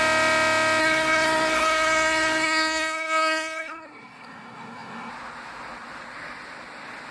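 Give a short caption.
WAP-7 electric locomotive sounding both its horns together as a departure signal.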